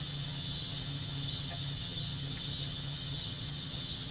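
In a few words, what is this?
insects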